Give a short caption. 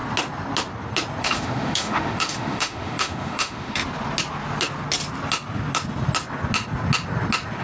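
Hand hammer forging a piece of hot tractor disc plough steel on a small post anvil.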